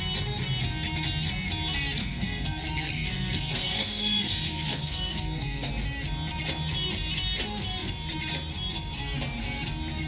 Ketagalan Boulevard, Taipei - anti-nuclear protester
rock band The Chairman, Zoom H4n+ Soundman OKM II